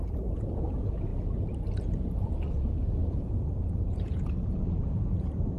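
Steady low rumble of water, an underwater ocean ambience from a film soundtrack, with faint gurgling on top.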